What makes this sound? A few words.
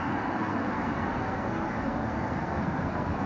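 traffic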